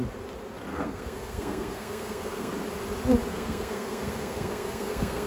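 Honey bees buzzing steadily over the open frames of a hive, a colony that is excited and a little more aggressive than usual. A short soft bump about three seconds in.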